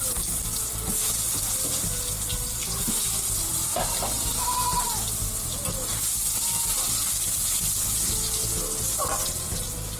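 Whole potatoes sizzling in hot oil in an aluminium kadai, stirred with a metal spatula, with two sharp clicks of the spatula against the pan. The sizzle is loudest at the start and swells again about six and a half seconds in.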